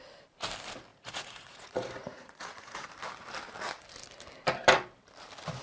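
Clear plastic packaging bag crinkling and rustling in irregular bursts as it is cut open with scissors and pulled back by hand, the loudest crackle about four and a half seconds in.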